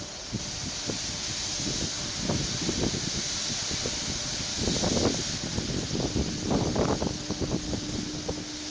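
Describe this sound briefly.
Woodchips pouring out of the open bottom doors of a crane-hung hopper bucket onto a pile.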